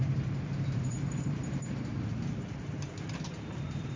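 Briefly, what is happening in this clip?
A steady engine hum, like a vehicle engine idling, with a few light clicks.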